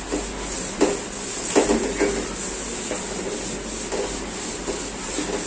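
Whiteboard duster wiping across a whiteboard in repeated, irregular strokes, with a few sharper, louder strokes between about a half and two seconds in.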